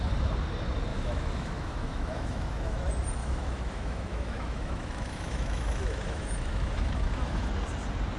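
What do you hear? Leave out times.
City street ambience.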